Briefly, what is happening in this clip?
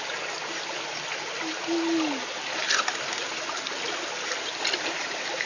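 Shallow stream trickling steadily over stones, with a few sharp clicks and splashes as large oyster shells are rinsed and rubbed by hand in the water.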